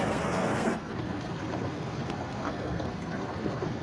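Small mountain creek rushing over rocks, a steady water noise that drops a little about a second in.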